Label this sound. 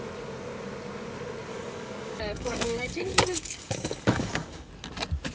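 water tap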